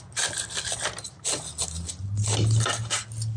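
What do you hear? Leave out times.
Coarse granular bonsai soil scratching and clicking as a chopstick is jabbed down and worked among the roots in a shallow pot.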